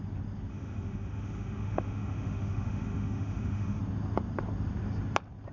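Steady low outdoor hum with a noisy haze, broken by a few faint ticks and one sharp crack about five seconds in: a cricket bat striking the ball as the delivery is played.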